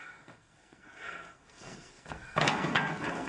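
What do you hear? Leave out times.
Sharp knocks of a wooden staff striking a wooden floor, a few in quick succession.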